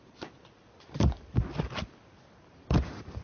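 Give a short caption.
Handling noise close to the microphone.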